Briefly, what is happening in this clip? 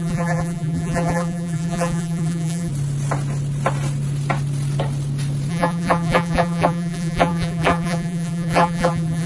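Kitchen knife chopping vegetables on a plastic cutting board: irregular sharp knocks.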